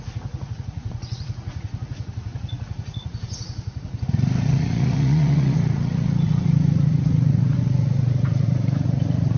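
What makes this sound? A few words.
engine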